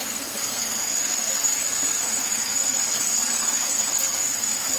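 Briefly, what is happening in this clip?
Crickets trilling without pause in one steady high-pitched tone, over an even background hiss.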